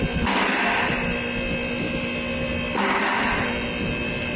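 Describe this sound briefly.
Two-post vehicle lift raising an SUV.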